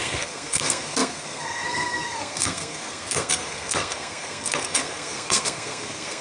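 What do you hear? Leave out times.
Knife chopping garlic and onion on a plastic cutting board.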